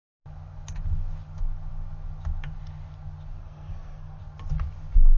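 A few sharp clicks from a computer mouse and keyboard over a low steady hum, with a dull thump near the end.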